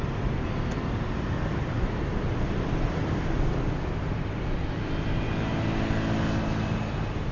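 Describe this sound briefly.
City street traffic: a steady wash of engine and tyre noise.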